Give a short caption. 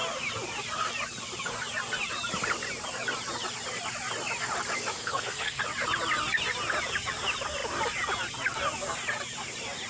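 Large flock of chickens clucking and calling over one another.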